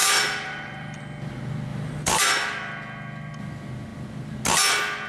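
Three shots from a .25 caliber Benjamin Gunnar regulated PCP air rifle, a couple of seconds apart. Each is a sharp crack followed by a metallic ringing that fades over about a second.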